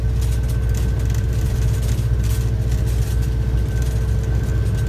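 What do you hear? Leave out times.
Diesel locomotive running steadily under way.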